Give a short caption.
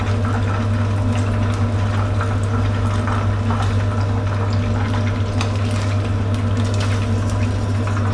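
Deep-frying oil bubbling and crackling in a pan beneath fried chicken wings draining in a wire skimmer, the heat just switched off.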